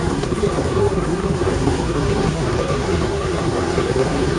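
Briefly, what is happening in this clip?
The diesel engine of an FS D145 diesel-electric shunting locomotive running steadily, heard from inside the cab as a low drone with a faint steady whine above it.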